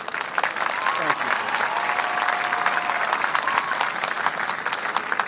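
Large crowd applauding steadily, a dense clatter of many hands clapping, with a faint voice or two heard through it in the first half.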